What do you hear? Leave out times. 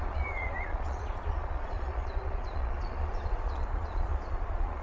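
Outdoor ambience: a steady low rumble of wind on the microphone, with faint, scattered bird chirps and whistles.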